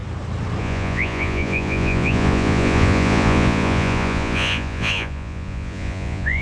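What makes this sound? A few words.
whistling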